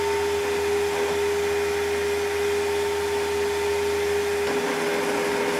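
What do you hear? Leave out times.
Dirt Devil Platinum 1000 bagged upright vacuum cleaner running, its motor whine rising as the power is turned up, with intermittent rattling that the owner puts down to something loose inside on high power.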